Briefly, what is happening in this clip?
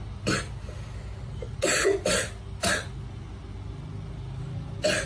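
A woman coughing in short bursts.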